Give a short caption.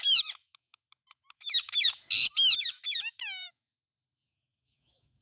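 Indian ringneck parakeet giving high-pitched squawks and chatter in short bursts, about five in all.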